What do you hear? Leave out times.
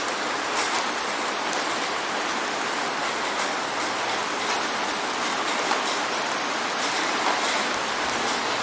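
Waterfall's falling water splashing into its pool: a steady hiss with many small sharp splashes and drips scattered through it.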